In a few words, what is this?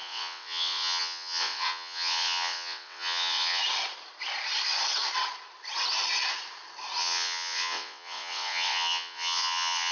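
RC car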